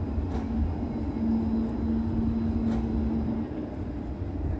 Sound effects > Vehicles
Tram driving near station at low speed in Tampere. Recorded with iphone in fall, humid weather.